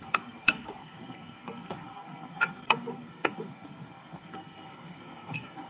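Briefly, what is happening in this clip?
Wooden spatula knocking and scraping against a metal pot while stirring a thick, lumpy flour-and-broth gravy to break up the lumps.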